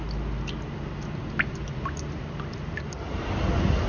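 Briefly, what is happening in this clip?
Scattered faint ticks and small drip-like plinks, irregular and about fifteen in all, over a low steady ambient rumble.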